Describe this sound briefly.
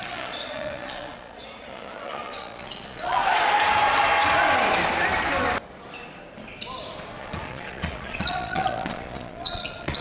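Basketball game in a gym: a ball dribbling on a hardwood floor, with players' and spectators' voices throughout.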